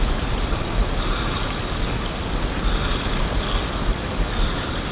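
Steady rush of wind on the microphone with a low rumble, over small waves washing against the breakwall rocks.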